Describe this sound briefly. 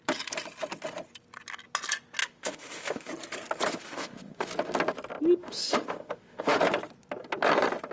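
Hands gathering paper scraps off a concrete sidewalk and dropping them into small plastic toy garbage cans and a toy garbage truck's hopper: a run of light scrapes, rustles and plastic clicks and clatters.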